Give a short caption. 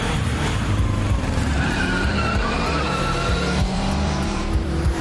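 Motorcycle engine running hard as the bike rides off, its pitch rising and falling as it revs.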